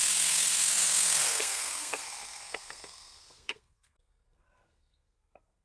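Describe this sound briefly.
Electric angle grinder with a sanding disc running steadily as it sands a hardwood block.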